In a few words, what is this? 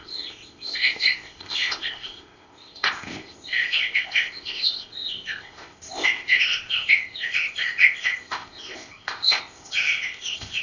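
chicks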